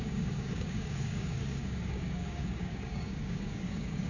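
Steady low rumble of a running engine, with one faint click right at the start.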